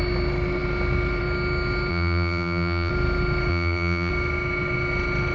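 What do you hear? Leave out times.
Helicopter cabin noise as heard from inside: a loud, steady low rumble from the rotor and engines with several high, steady whining tones from the turbines and gearbox.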